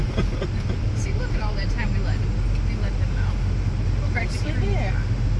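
Steady low rumble of a minivan's engine heard inside the cabin, with faint voices over it.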